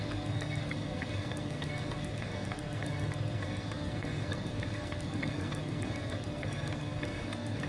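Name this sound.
machinery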